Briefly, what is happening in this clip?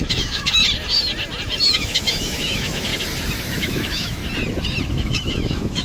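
A flock of gulls calling, many short high squawks overlapping throughout, over a steady low rumble.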